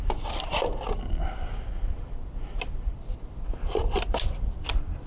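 E-bike downtube battery pack being slid into its frame cradle and pressed home by hand: scraping with a series of clicks and knocks, a sharp one about a second in and several more around four to five seconds in as it seats.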